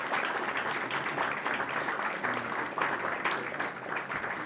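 An audience applauding: a dense, steady patter of many hands clapping.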